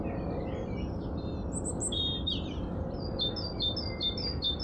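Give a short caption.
Garden songbirds singing.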